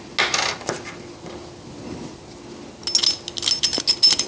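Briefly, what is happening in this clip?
Steel tweezers clicking against the brass discs and washers of a Rosengrens 32A81S disc-detainer lock as the lock is gutted, with the parts tapped down on a wooden tabletop. The light metallic clinks and taps come scattered.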